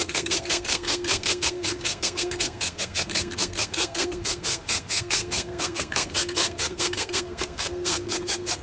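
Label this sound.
spray can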